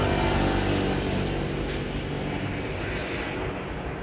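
A low, steady mechanical hum of fixed pitch that fades away over the first couple of seconds, leaving a quieter background hiss.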